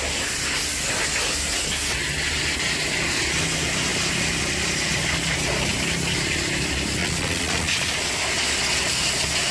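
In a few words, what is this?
pressure washer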